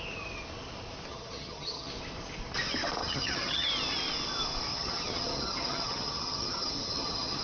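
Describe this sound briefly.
Tropical outdoor ambience: a steady high insect drone with scattered bird calls, including a quick run of repeated falling notes.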